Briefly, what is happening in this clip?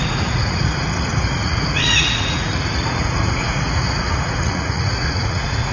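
Young macaque squealing.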